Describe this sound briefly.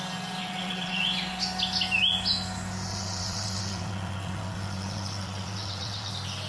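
Ambient fantasy soundscape: low sustained drone chords that shift slowly, with bird calls over them in four bouts of high descending chirps.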